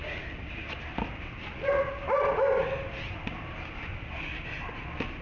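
A dog barking: a quick run of three short barks about two seconds in, then only a few faint knocks.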